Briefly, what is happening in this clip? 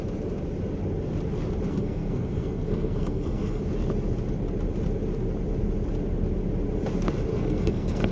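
Car driving slowly over a sandy forest dirt track, heard from inside: a steady low rumble of engine and tyres.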